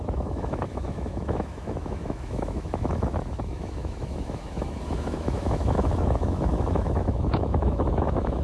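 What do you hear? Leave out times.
Wind buffeting the microphone of a phone riding on a moving motorbike, a loud steady low rumble with the engine and tyre noise underneath it.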